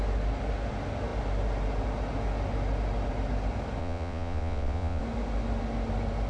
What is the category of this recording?
Sound effects > Vehicles